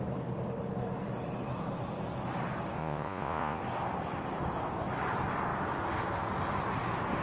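Steady road and wind noise from a car driving along the freeway.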